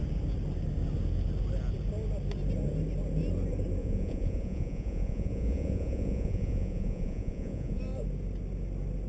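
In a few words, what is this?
car engine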